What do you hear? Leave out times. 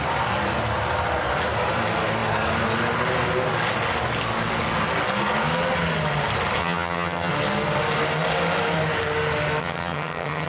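Several demolition derby small-car engines running and revving, their pitch rising and falling as the cars shove against one another.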